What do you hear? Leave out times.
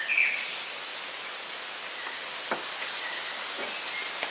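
Forest ambience: a steady background hiss with small birds chirping and calling throughout, and a few scattered sharp knocks.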